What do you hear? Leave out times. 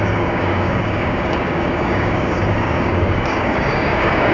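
A car driving at steady speed: continuous road and engine noise with a low hum that swells and fades.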